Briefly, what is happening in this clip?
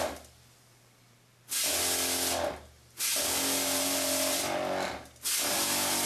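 FloJet 2100-987 12-volt diaphragm pump running, a steady whir with a strong hum, while it tries to self-prime.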